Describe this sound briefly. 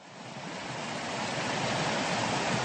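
Shallow mountain stream rushing over stones.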